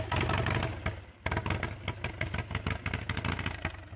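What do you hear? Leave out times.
Homemade ATV's engine running with a rapid, clattery firing beat at low revs.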